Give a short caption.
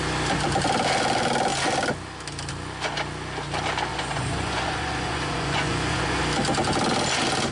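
Huskie HH100 hydraulic breaker hammer on a mini skid steer pounding a concrete slab.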